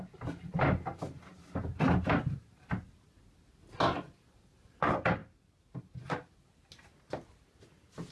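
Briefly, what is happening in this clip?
Pallet-wood slats and a wooden frame knocking and clattering as they are handled, shifted and set down on a workbench.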